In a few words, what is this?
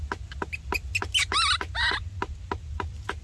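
chopping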